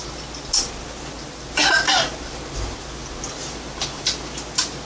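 Chopsticks and spoons clicking against dishes and bowls while eating: a few light clicks, a louder double sound about two seconds in, and faint ticks near the end.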